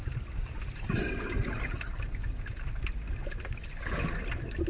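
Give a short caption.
Water gurgling and sloshing, heard from underwater.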